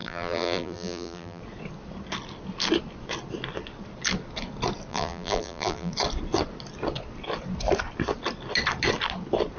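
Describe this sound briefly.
A man chewing a mouthful of rice and pork adobo eaten by hand.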